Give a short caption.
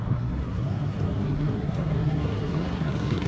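Car interior road noise while driving: steady tyre and engine noise.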